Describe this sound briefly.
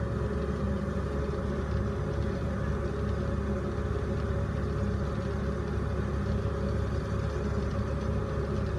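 Tree-service equipment engine running steadily at idle, a low even drone.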